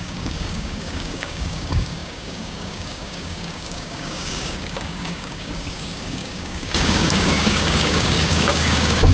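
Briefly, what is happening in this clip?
Asian small-clawed otters eating raw fish: wet chewing and crunching with many sharp clicks.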